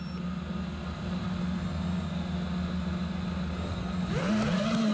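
FPV racing quadcopter's brushless motors spinning steadily at idle while it sits armed on the ground. About four seconds in the throttle comes up and the motor whine rises in pitch as it begins to take off.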